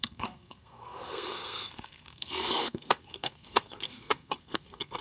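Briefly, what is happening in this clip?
Close-miked chewing and crunching of a plant-based burger meal, many small wet clicks and crunches in an uneven run.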